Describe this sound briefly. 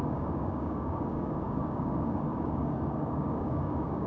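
Steady in-cabin engine and road noise of a Buick Regal with a supercharged 3.8-litre V6, cruising at an even speed.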